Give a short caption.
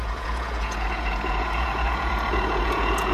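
Nutribullet single-serve pod coffee maker brewing, its pump running steadily as coffee streams into a mug.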